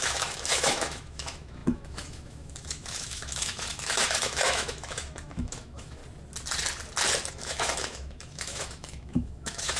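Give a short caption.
Plastic wrappers of trading card packs crinkling in repeated bursts as the packs are handled and pulled out of their boxes, with a few light knocks.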